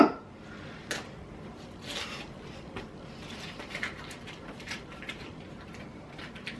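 A small black carrying case being handled and opened: scattered light clicks and soft rustling. A sharp click and a brief falling voice sound come at the very start.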